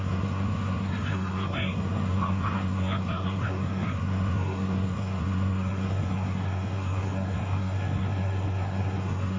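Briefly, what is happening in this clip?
Fishing boat's engine running at a steady speed, a constant low drone.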